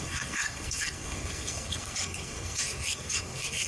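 Kitchen knife scraping and scoring the skin of a whole fish in short, quick strokes: a series of crisp rasping scratches, about two or three a second.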